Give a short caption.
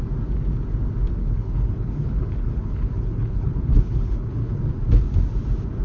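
Low, steady rumble inside the cabin of a moving Toyota Auris Hybrid, with a few brief faint hisses along the way.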